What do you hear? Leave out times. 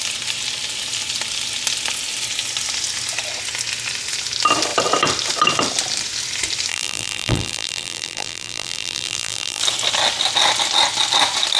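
Cubed potatoes sizzling steadily in hot bacon grease in a cast iron skillet.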